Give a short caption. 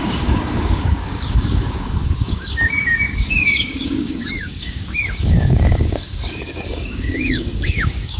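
Small songbirds chirping and twittering throughout, in many short high notes.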